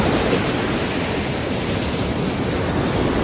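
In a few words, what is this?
ocean waves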